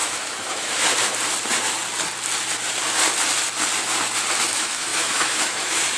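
Plastic bubble wrap being pulled off and handled, a continuous crinkling rustle.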